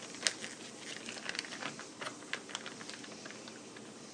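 Thin plastic boil-in-bag crinkling and crackling in the hand as cooked rice is shaken out of it onto a plastic plate, a quick run of small faint ticks that thins out near the end.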